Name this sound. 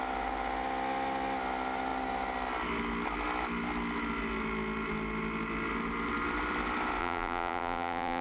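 motorcycle engine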